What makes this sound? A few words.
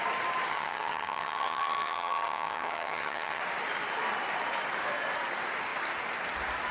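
audience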